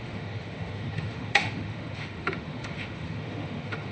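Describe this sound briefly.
Steady low background rumble of machinery, with a handful of sharp metallic clicks and knocks from hand tools working the terminals of a steel disconnect switch enclosure.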